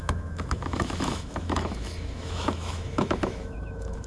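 Several sharp clicks and light knocks from fishing gear being handled in a kayak, a few of them close together late on, over a steady low rumble.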